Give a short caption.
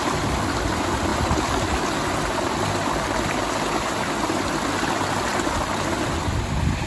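Water running steadily with a continuous rushing hiss.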